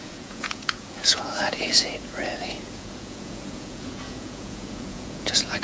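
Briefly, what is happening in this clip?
A man whispering to himself in two short breathy bursts.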